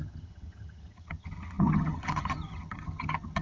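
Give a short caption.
Paddle strokes in an open canoe, heard through the hull-mounted camera.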